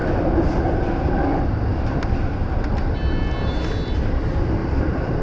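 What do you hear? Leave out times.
JR West 223 series electric train running on the line, heard from the front cab.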